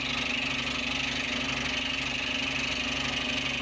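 Scroll saw running steadily, its reciprocating blade cutting into a wooden board to take out the waste wedge beside a dovetail pin.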